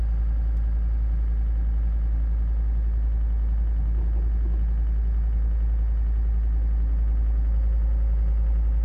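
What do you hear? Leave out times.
John Deere 325 skid steer's diesel engine running steadily under load.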